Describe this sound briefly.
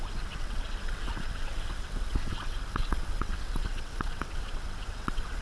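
Small waves lapping and slapping against the hull of a plastic sit-on-top kayak, giving irregular sharp knocks over a steady low rumble of wind on the microphone.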